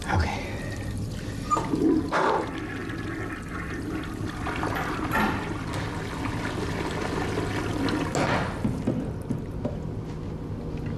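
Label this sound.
faucet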